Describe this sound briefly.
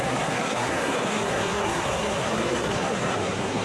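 Engines of several antique farm tractors running as the tractors drive past in a line.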